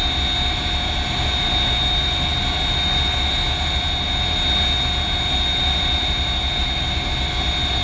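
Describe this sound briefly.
Sikorsky S-58T helicopter's Pratt & Whitney PT6T Twin-Pac turboshaft engines running steadily on the ground, heard from inside the cockpit. A constant high turbine whine sits over a heavy low drone, with no change in pitch or level.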